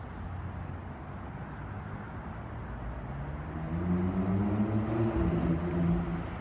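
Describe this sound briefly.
Street traffic: a steady hum of road noise.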